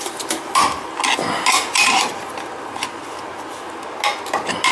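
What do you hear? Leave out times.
Gloved hands handling metal parts at a burner's steel junction box and armored cable: scattered, irregular clinks, clicks and rattles that come in clusters.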